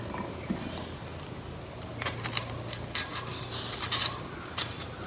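Knife slicing through a green chilli held in the hand: a run of short, crisp cutting snips, starting about halfway through, over a faint low hum.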